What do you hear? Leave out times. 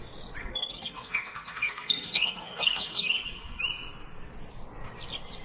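Songbirds chirping and singing: quick high trills and runs of short repeated whistled notes, several birds at once. The recording is mixed as 8D audio, so the birds move around the listener's head on headphones.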